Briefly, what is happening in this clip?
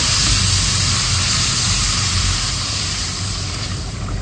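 Sauced pork ribs and vegetables sizzling in a stainless steel pan while being stirred, the spatula clicking and scraping against the pan.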